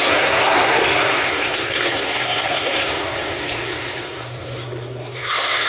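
Stick arc welding on a tractor front-axle steering knuckle: a steady crackling hiss from the arc for about three seconds, a quieter gap of about two seconds, then the crackle starting up again near the end.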